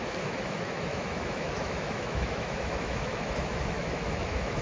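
A stream rushing steadily, a continuous even wash of flowing water.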